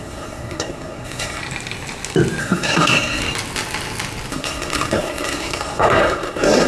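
Methi dosa batter sizzling faintly on a hot tawa, with a few soft knocks and scrapes of utensils. The loudest of these come near the end, as a bowl is brought over the dosa to cover it.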